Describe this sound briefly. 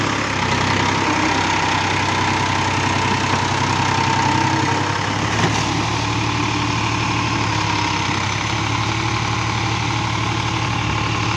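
New Holland 4710 tractor's three-cylinder diesel engine running steadily as the tractor drives through deep paddy-field mud.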